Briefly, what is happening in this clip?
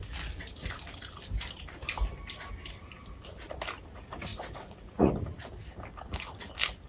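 Fingers kneading and squeezing rice and curry on a plate: a dense run of small wet, sticky clicks and squelches.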